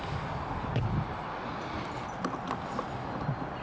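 Footsteps on a sailboat's fibreglass deck: a few irregular thudding knocks, the heaviest at the start and about a second in, then lighter clicks near the end.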